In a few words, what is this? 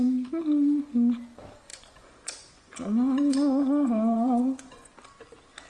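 knife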